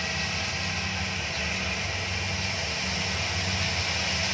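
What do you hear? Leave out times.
Rice combine harvester engines running steadily as the machines cut the paddy, a continuous low droning hum.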